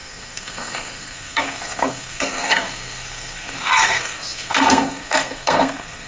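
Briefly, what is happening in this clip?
Bajra millet flatbread (rotlo) roasting in a hot pan, with a faint, steady sizzle.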